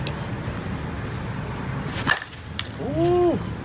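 A slowpitch softball bat striking a pitched softball once, a single sharp crack a little over two seconds in. A moment later a man gives a short rising-and-falling call, over a steady low outdoor rumble.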